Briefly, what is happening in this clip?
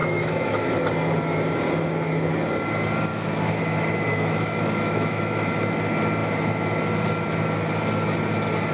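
John Deere 8530 tractor's six-cylinder diesel engine running steadily under load while pulling a manure spreader, heard from inside the cab: an even drone with a thin steady whine above it.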